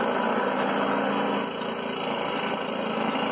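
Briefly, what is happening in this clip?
Scroll saw running while its blade cuts through MDF. A steady motor hum sits under the rasp of the blade in the board, swelling and easing a little as the piece is fed.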